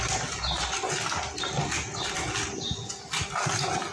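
A bare hand mixes pieces of salted fish in a dark, wet spice mixture in a plastic bowl, making irregular soft wet knocks and rubbing.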